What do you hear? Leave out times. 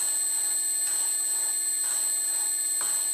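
Bridgeport mill's slotting head running.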